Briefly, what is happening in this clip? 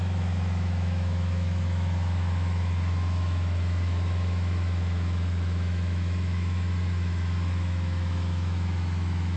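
Rayco RG50 stump grinder running steadily at working speed, its engine and spinning cutter wheel making an even, unbroken drone as the wheel is worked through the ground-out pine stump.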